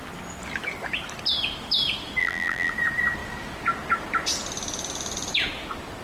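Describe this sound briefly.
A songbird singing at night.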